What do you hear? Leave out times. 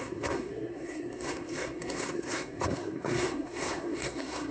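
Metal spoon clinking and scraping against a bowl at irregular intervals as flour is stirred into jaggery syrup to mix a batter, over a faint steady hum.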